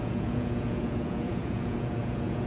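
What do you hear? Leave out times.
Steady low drone of ship machinery with a constant hum, over the rush of propeller-churned water between two ships' hulls.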